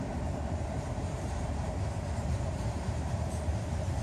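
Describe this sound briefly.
Freight cars of a long mixed manifest train rolling past: the steady noise of steel wheels running on the rails.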